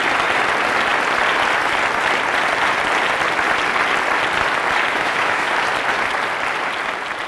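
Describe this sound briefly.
Audience applauding at the close of a talk.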